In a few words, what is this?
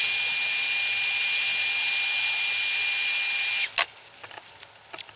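heat gun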